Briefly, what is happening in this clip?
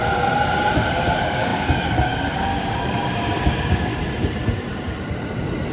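E231-1000 series electric commuter train pulling away from the platform.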